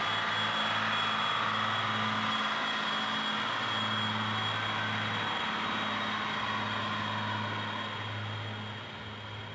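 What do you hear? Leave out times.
HŽ series 7121 diesel multiple unit running its diesel engines.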